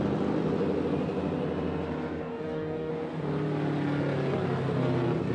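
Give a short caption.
Several racing mini pickup truck engines running together on a dirt track, their pitches rising and falling.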